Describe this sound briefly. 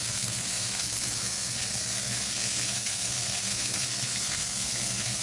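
Hamburg steak patties sizzling steadily in hot fat in a frying pan, with a faint steady low hum beneath.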